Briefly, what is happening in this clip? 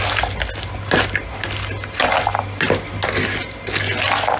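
Plastic serving spoon tossing a wet chopped salad of roasted eggplant, tomato, onion and purslane in a plastic bowl: irregular squelching and scraping, with sharp clicks of the spoon against the bowl.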